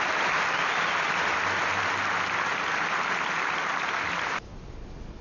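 Live concert audience applauding, easing off slightly, then cut off abruptly near the end.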